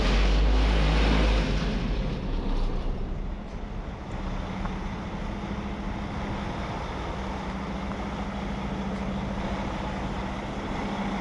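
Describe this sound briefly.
2007 Sterling LT9513 quad-axle dump truck's diesel engine idling steadily with the dump body raised.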